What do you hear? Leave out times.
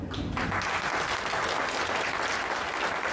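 Audience applauding.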